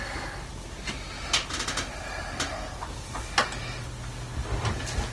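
Cereal-crusted French toast frying in butter in a nonstick skillet: a faint sizzle with a few scattered, irregular sharp pops and crackles.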